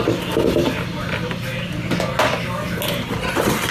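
A cardboard subscription box being opened by hand: quiet handling with two sharp clicks, one about two and a half seconds in and another about half a second later.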